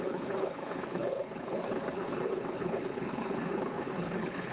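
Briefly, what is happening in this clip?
Grinding machine running steadily, its sound dipping briefly a few times.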